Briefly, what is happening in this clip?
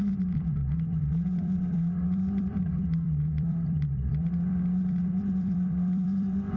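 Small race-prepared hatchback's engine heard from inside the stripped, roll-caged cabin.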